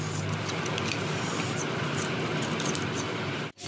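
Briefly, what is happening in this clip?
Knife whittling a small wooden horse figure by hand: scattered short snicks of the blade cutting wood over a steady background hum.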